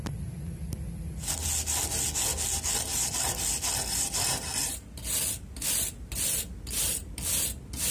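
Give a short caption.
Flat hand file scraping across the rusty steel head of an axe clamped in a bench vise. After a quieter start with a few light clicks, quick continuous filing begins.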